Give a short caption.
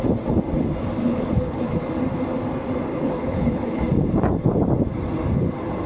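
Queensland suburban electric train pulling in alongside the platform: a steady rumble of wheels on rail, with a motor whine that falls slowly in pitch as the train slows.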